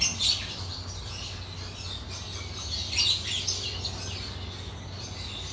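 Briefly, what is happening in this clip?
Birds chirping.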